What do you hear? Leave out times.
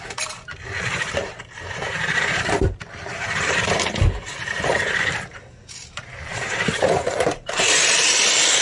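Converted toy RC car's brushed electric motor and gears running in uneven bursts with rasping, scraping noise and a couple of sharp knocks.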